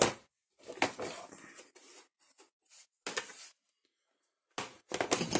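Rummaging through a tool set for an Allen key: four short bursts of clattering and rattling with pauses between them.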